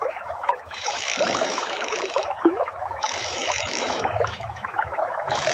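Fly reel's click-and-pawl ratchet whirring in several spells of a second or so while a hooked sea trout is played, over the rush of river current.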